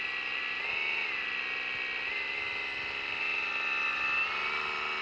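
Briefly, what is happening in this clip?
Small electric motors and gears of a radio-controlled skid-steer loader whining as it drives and works its bucket in dirt, the pitch stepping up and down as the motors change speed, with a few short knocks.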